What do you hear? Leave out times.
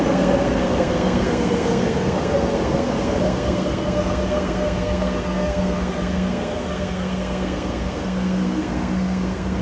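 Madrid Metro electric train running through an underground station.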